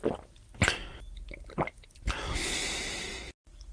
Uncorking a bottle, pouring in a glass, manipulating a glass, man drinking while making noise, pouring
bottle, corkswrew, dink, fill, glass, mouth-noises, pour, pouring, water